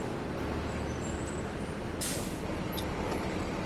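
City street traffic: a steady low rumble of vehicle engines, with a short sharp hiss a little over two seconds in.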